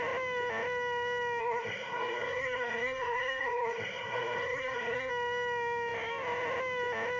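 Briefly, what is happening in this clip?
A man's voice making the loud, nasal, held 'eeeh' known as 'the most annoying sound in the world', on one steady pitch. It repeats over and over as a loop.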